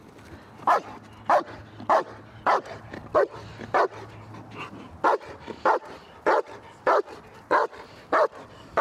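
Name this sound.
dog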